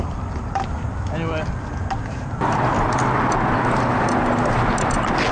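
Outdoor ambience while walking on a dirt path: a low steady rumble with a few light taps and a faint voice. About halfway it switches abruptly to a louder, steady rushing noise, like wind on the microphone.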